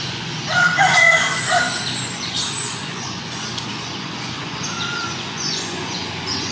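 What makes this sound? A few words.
animal call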